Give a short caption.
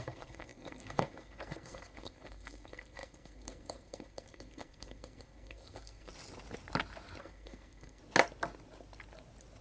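Close-miked chewing of popiah rolls: many short crunches and wet mouth clicks, uneven in pace.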